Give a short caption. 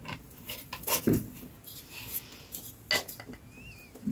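Hands working dough and flour among metal bowls and a tray.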